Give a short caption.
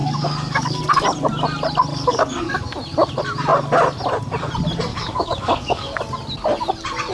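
Chickens clucking continuously, with a few sharper, louder clicks among the calls.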